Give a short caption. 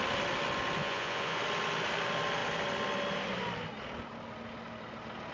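John Deere 5075M tractor's diesel engine running as the tractor is driven.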